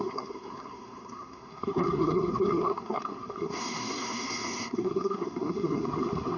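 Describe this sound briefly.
Scuba breathing through a regulator underwater.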